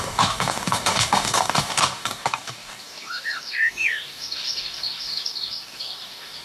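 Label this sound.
horse hooves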